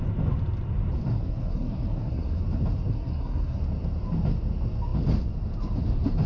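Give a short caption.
JR Central KiHa 85 series diesel express train running on the line, heard from on board: a steady low diesel engine drone under rail and wheel noise.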